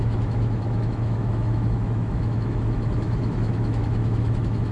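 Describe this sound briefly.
Steady drone of a semi-truck's diesel engine and road noise, heard inside the cab at highway cruising speed, with a strong, even low hum.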